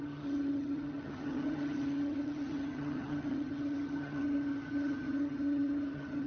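Boeing 777-200 airliner's jet engines running at taxi idle as it rolls past: a steady, loud hum with one held tone over a haze of engine noise.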